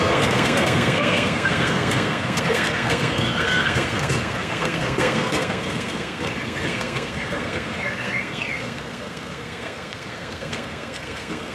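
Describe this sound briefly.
Freight train of high-sided open wagons running past, wheels rumbling and clicking over the rail joints, fading steadily as the last wagons draw away. A few short bird chirps come through as it dies away.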